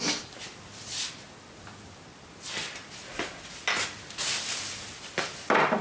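Scattered short knocks and rustles of hand tools and materials being handled and set down, with two louder clunks near the end.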